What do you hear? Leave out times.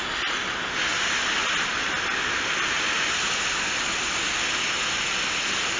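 Hot air rework station blowing a steady hiss of hot air onto a MacBook Air logic board, reflowing a replacement chip.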